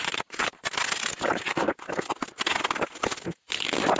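Marker scratching along a cardboard template as it is traced, with the cardboard rubbing and shifting on the plastic step insert: a run of irregular scratchy strokes with short pauses.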